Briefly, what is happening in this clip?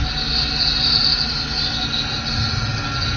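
Tormach 1100MX CNC mill cutting Kydex sheet with a quarter-inch down-cut end mill.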